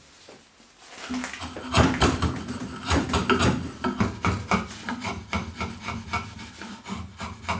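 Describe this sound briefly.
Hand-forged drawknife, made from an old file, shaving a wooden board in quick repeated pulls, each with a rasping scrape.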